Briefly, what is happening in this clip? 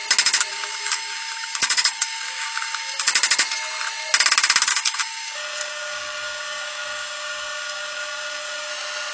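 Hammer blows on the top die of a blacksmith's guillotine fullering tool, driving it into a hot steel bar to fuller both sides at once: five short bursts of rapid, ringing metal strikes.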